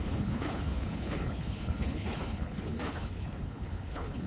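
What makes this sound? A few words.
train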